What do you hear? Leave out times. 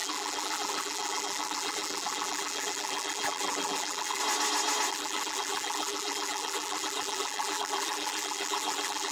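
Prestressing strand pusher machine running, its electric motor driving the rollers that feed steel PC strand into the duct. The sound is a loud, steady mechanical drone with several held tones.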